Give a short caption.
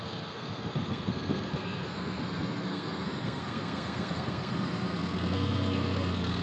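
Steady engine roar of a jet airliner passing overhead on approach, mixed with road traffic.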